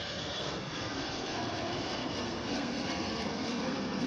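Twin-engine jet airliner climbing out overhead just after takeoff: very loud engine noise that builds steadily, with a faint high whine at the start.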